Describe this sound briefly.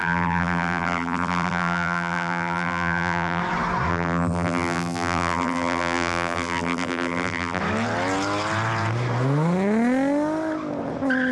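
Drift cars sliding through a corner one after another, engines revving hard with tyre screech.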